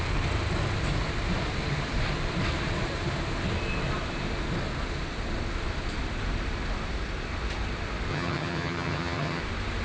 Neihu District - Traffic noise
Corner at the intersection, Sony PCM D50 + Soundman OKM II